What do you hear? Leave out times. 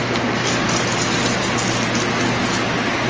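Cling film rustling and crinkling softly under hands pressing it down over a tart crust in a metal tart tin, with faint crackles scattered through. A steady hiss runs underneath.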